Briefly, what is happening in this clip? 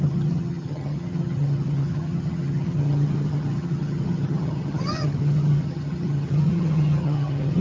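A vehicle engine running at a steady low hum, its pitch stepping up and down between two speeds several times.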